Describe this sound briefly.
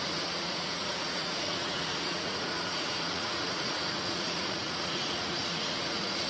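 315-ton four-column hydraulic press for salt running: the steady hiss and hum of its pump unit, holding an even level.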